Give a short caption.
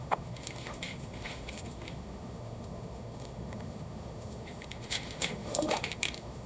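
Japanese pond turtles biting and crunching food pellets: scattered short crunchy clicks.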